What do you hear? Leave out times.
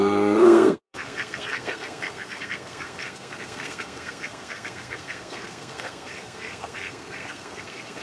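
A short, loud, low animal call.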